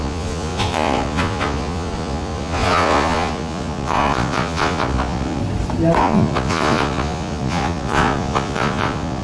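A long knife cutting rows through a metal tray of crisp pistachio rolled baklava: sharp clicks and taps as the blade strikes the tray, the loudest about half a second in and then roughly every two seconds, with a soft crackling scrape of pastry being cut about two and a half seconds in.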